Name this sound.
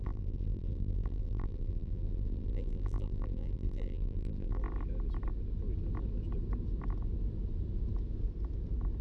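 car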